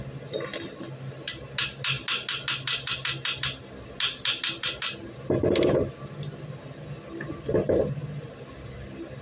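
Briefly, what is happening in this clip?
Small steel Beretta 92FS pistol parts being worked by hand.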